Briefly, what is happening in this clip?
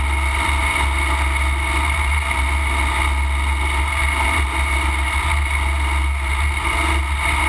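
Pro-Mod racing lawn tractor's engine running loud and steady at speed, heard up close from a camera mounted on the machine, over a heavy low rumble.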